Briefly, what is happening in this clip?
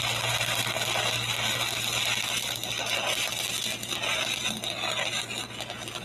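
Stick-welding arc crackling steadily as a bead is run on steel pipe, over a steady low hum.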